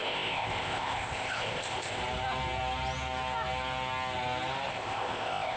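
An engine running steadily, its pitch wavering slightly.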